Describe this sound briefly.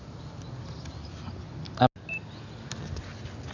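Air rifle firing 4.5 mm pellets.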